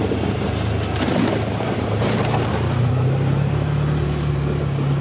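Vehicle engine running steadily while driving, with a low hum and road noise; its pitch steps up a little about three seconds in.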